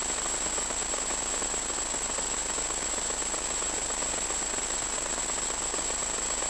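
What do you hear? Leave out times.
Steady static hiss with a thin high-pitched whine in it, unchanged while the motor is throttled back: noise from the audio channel of a 1.2 GHz analog FPV video link rather than any sound from the aircraft.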